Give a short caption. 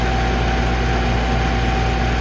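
A steady mechanical hum with even hiss and a thin constant tone, unchanging throughout.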